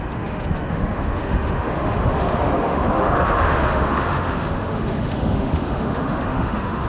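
Road traffic: a vehicle passes, its noise swelling to a peak about halfway through and then fading, over a steady low rumble.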